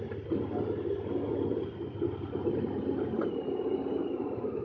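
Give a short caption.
Honda Pioneer 1000-5 side-by-side's parallel-twin engine and drivetrain running on a dirt trail, heard from inside the open cab.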